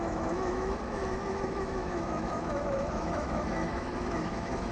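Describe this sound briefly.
Whine of a 1/10-scale RGT Rescue LC70 RC rock crawler's electric motor and gears as it crawls over rock, the pitch stepping up and down with the throttle over a low rumble.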